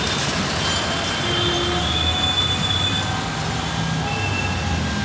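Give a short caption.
City road traffic going by.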